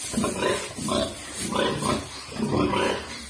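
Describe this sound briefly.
Sow grunting over and over in short calls while she is farrowing.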